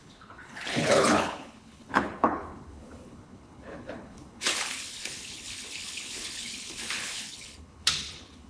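Iron part lowered into a plastic tub of water with a splash, then two light metallic clinks. White powder is poured into the water with a steady hiss for about three seconds, and a sharp click follows near the end.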